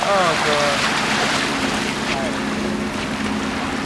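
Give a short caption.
Harbour ambience: wind on the microphone and water, over a steady low hum.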